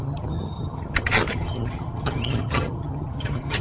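Nylon zip tie being pulled tight around a mower's drive cable: a short ratcheting zip about a second in, then a couple of single clicks, over a low steady hum.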